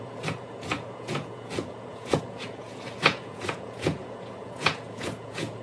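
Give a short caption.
Kitchen knife slicing green onions on a white plastic cutting board.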